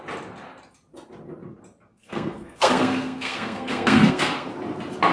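Thin sheet-steel washing-machine drum shell rattling, scraping and knocking as it is turned through a hand-cranked rolling machine. After a brief quiet spell, irregular metallic clatter with ringing and a couple of sharp knocks.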